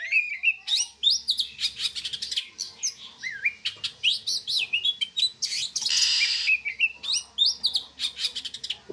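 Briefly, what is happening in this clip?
Oriental magpie-robin (kacer) singing in breeding condition: a rapid, varied stream of chirps, slurred whistles and harsh notes with hardly a pause.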